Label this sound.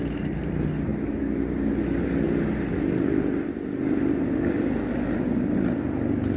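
vehicle engine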